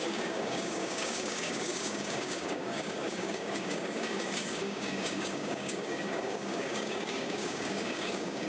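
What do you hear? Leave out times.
China clay hopper wagons rolling past at a steady pace: a continuous rumble of steel wheels on rail with occasional clicks.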